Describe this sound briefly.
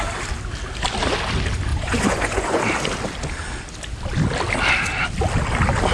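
Wind rumbling on the microphone, with water splashing and lapping irregularly against a kayak on the move.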